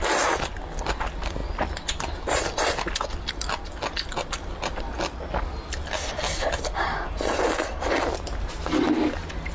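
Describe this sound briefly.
Close-up mouth sounds of eating Guizhou rice noodles in soup.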